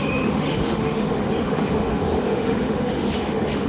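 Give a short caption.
Marshland ambience: many small birds chirping and calling over a steady background noise.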